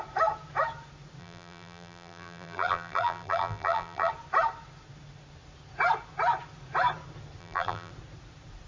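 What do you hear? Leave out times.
A dog barking in quick runs of short barks, in several clusters.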